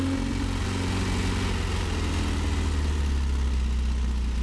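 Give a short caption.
1964 Volkswagen Type 2 Microbus's air-cooled flat-four engine pulling the bus uphill.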